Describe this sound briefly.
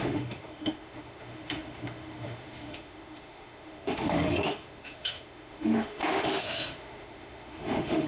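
Aluminium Do-it frog-lure mold blocks and metal C-clamps clanking, knocking and scraping as the clamps come off and the mold halves are set down, slid together and pulled apart on a table: irregular sharp knocks and short metal scrapes.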